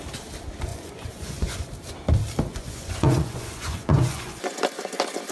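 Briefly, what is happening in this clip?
Hand-kneading of soft yeast dough on a floured countertop: a few dull thuds at uneven intervals as the dough is pushed and pressed down, with faint rubbing and small clicks in between.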